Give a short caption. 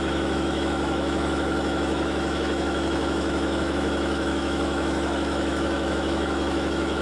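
Train's diesel engine idling steadily, a constant low drone that holds the same pitch throughout.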